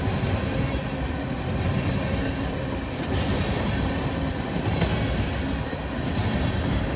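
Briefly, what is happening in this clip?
Empty steel coal hopper cars of a freight train rolling past at speed: a steady rumble of steel wheels on the rail, with clatter and sharp clicks from wheels and couplers at intervals.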